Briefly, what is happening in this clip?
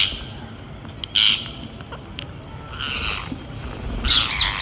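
A flock of rose-ringed parakeets squawking.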